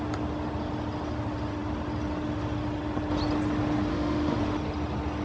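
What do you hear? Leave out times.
Steady low rumble with a constant hum, like a motor running.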